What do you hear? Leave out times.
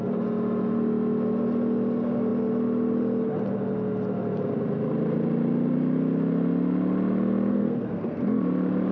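Suzuki V-Strom 800DE's 776 cc parallel-twin engine heard through its exhaust, cruising at a steady speed on the open road.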